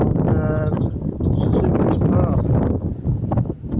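Wind buffeting the microphone, a steady low rumble, with a short hummed voice sound about half a second in.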